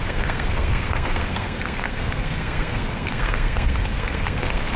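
Mountain bike tyres rolling fast over a loose gravel road: a steady crunching hiss with many small clicks of stones, over a rough low rumble.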